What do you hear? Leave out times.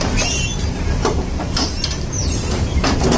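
Sheet-metal rear cover of a Canon iR photocopier scraping and rattling against the frame as it is levered loose with a screwdriver.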